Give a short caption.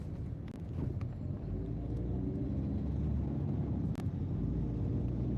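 Steady low engine and road rumble of a moving vehicle, heard from on board.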